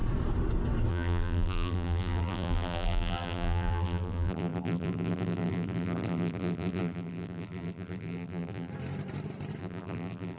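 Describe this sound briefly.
ZAZ Zaporozhets engine revving hard and accelerating from a drag-race launch, its pitch climbing and dropping several times through gear changes.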